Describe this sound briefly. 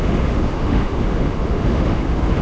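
Triumph Tiger 800's three-cylinder engine running at a steady cruise, mixed with road rumble and wind rushing over the microphone.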